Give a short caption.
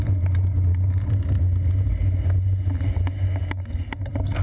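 Loud, steady low rumble of wind and road vibration picked up by a seat-post-mounted action camera on a bicycle riding over wet pavement, with scattered small knocks.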